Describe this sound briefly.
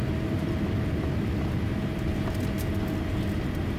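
Boeing 787-8's GEnx turbofans at takeoff thrust, heard inside the cabin over the wing, with a heavy low rumble from the takeoff roll.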